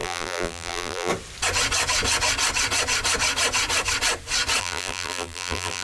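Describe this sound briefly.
Wooden frame saw cutting across a wooden beam by hand.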